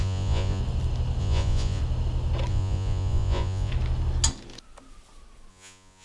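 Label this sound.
hum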